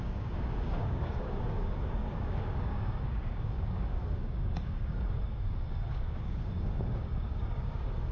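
Wind rumbling steadily on the microphone of a camera on a moving bicycle, a loud low buffeting noise.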